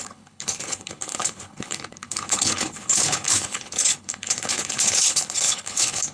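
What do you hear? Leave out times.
Clear plastic bag of hard plastic crystal-puzzle pieces being handled: the bag crinkles and the pieces clatter and click against each other in rapid runs, with a few brief pauses.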